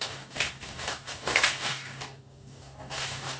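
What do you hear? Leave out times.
Cotton candy machine with a brass spinner head, its motor humming steadily, with short hissing swishes over it at irregular moments.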